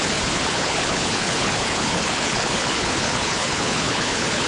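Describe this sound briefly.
Steady rush of flowing creek water, an even, unbroken noise.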